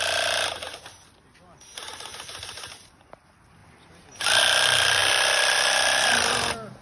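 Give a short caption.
Cordless reciprocating saw run in three bursts, cutting through the trunk of a sapling at its base: a short run, a brief weaker one.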